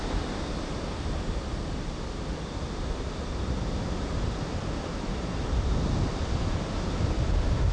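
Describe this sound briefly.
Wind rushing and buffeting on the microphone in paraglider flight.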